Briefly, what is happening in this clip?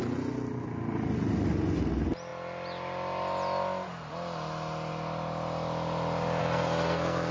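Laverda Jota 1000 3C's inline-three engine, with its 180-degree crankpins, revved again and again while standing still, its pitch rising and falling with each blip of the throttle.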